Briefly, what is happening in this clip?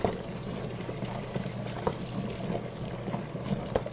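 Two-row malted barley poured steadily from a plastic bucket into a cooler mash tun of hot water and stirred in with a spoon: an even rushing hiss of grain with small scattered clicks and knocks. A low steady hum runs underneath.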